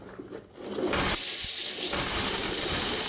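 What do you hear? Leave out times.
Keychains poured out of cardboard boxes onto a wooden desk.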